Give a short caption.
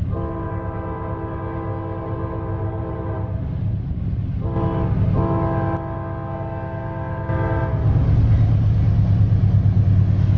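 A diesel freight locomotive's air horn sounds at a grade crossing.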